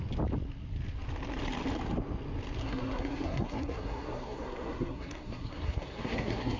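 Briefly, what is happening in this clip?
A mountain bike descending a rough dirt bike-park trail: continuous wind noise on the microphone over tyre noise, with frequent rattles and knocks from the bike over the rough ground.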